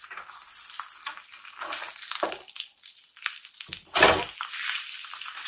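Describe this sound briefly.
Okonomiyaki frying on an electric griddle plate, a faint steady sizzle, with metal spatulas scraping and pressing against the plate. There are several short scrapes.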